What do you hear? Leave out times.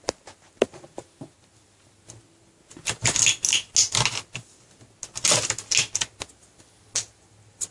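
Plastic markers being handled: a few scattered clicks.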